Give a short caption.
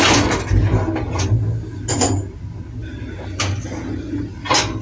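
Old Soviet SamLZ passenger lift: a click.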